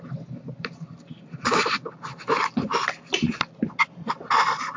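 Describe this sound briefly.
Great Dane breathing close to the microphone.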